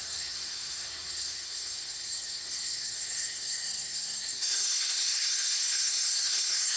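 Industrial length-cutting saw machine running with a steady hum and whine. About four and a half seconds in, the saw blade starts cutting and a louder, high-pitched cutting noise takes over.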